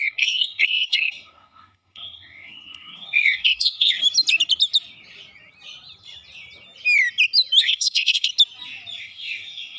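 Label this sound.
magpie-robin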